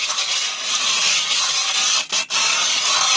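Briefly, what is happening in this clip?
Mora manual ice auger being cranked through lake ice.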